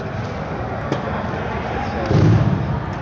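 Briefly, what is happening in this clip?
A judoka thrown onto the tatami mat.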